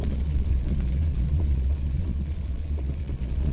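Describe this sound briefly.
Steady low rumble of a car driving on a wet road, heard from inside the cabin: engine and tyre noise with a faint hiss of rain and spray.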